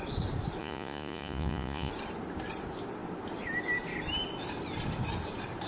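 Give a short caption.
A steel ladle stirring orange juice with soaked falooda seeds in a steel pot, with a few faint clinks, over a steady background rumble.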